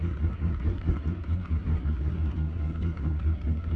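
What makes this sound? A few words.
motorcycle engine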